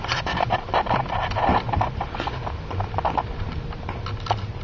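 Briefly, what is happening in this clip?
Hollow plastic play balls clattering and rustling against each other and the inflatable pit's vinyl walls as they are scooped and tossed.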